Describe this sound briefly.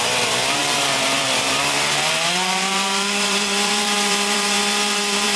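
Stihl two-stroke chainsaw running at high revs as it carves into wood, its pitch wavering with the load.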